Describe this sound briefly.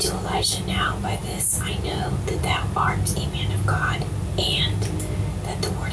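Soft, close whispering of someone reading aloud, in short phrases with pauses, the s sounds crisp and hissing.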